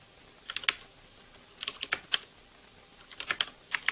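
Typing on a computer keyboard: clicks of keystrokes in three short bursts with pauses between, entering a command at a terminal.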